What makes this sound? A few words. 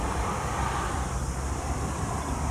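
vehicle engine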